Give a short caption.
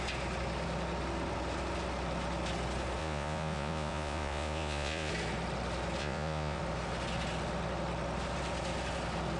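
County tractor's diesel engine running steadily under load while the Twose flail hedge trimmer cuts through the hedge, with scattered cracks from branches being chopped.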